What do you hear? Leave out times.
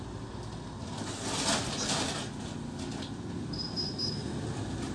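Loose grit poured from a plastic bucket into a sack, a rushing hiss.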